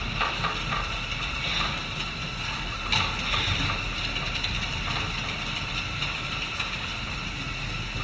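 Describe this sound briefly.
Small mobile robot's drive motors and gears whirring in a steady high whine as it manoeuvres, with scattered clicks and knocks.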